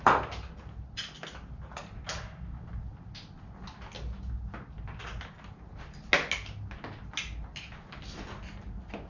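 Scattered clanks and knocks of hand tools and metal parts being handled during an engine teardown, with two louder knocks, one under half a second in and one about six and a half seconds in.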